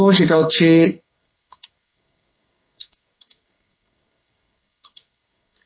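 A few faint, sharp clicks in near silence: one about two seconds in, a quick cluster of three or four about three seconds in, and a pair just after five seconds.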